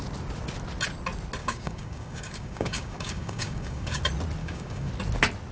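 Metal tongs clicking and scraping against a flat griddle as hotteok are flipped: scattered sharp metallic clicks, the loudest near the end, over a steady low rumble.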